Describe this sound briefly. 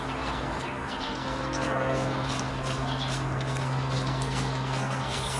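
Birds chirping now and then, over a steady low hum, with a few light clicks.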